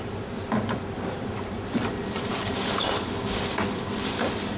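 Checkout-counter handling sounds: several light clicks and knocks as goods are picked up and set down on the counter, over a low steady hum.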